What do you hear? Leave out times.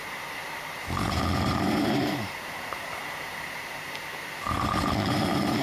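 A sleeping cat snoring.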